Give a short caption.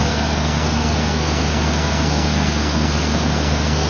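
Electric-hauled express train with LHB coaches departing and rolling past close by: a steady rumble of wheels and running gear with an electric hum.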